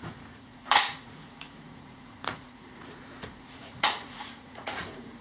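A few sharp clicks and taps, the loudest about half a second in and two more spread through, as dressmaking pins are pulled out of the fabric and buckram and put down on the table. A faint steady hum underneath stops a little past three and a half seconds in.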